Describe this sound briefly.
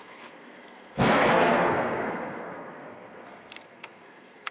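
Heavy weapons fire.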